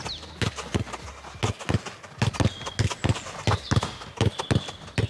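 A football struck in quick one-touch passes with Nike Mercurial Vapor 15 Academy boots and bouncing back off a wall: a rapid, irregular run of sharp thuds, about four a second.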